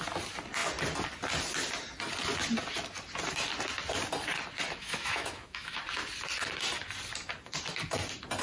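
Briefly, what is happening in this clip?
Sheets of copy paper being folded and creased by hand into paper-airplane wings: faint, irregular rustling and crinkling with short clicks.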